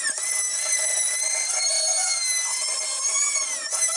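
Dremel rotary tool grinding and polishing the welds on a steel exhaust silencer: a high, steady whine that rises as it spins up at the start and dips in pitch briefly a couple of times.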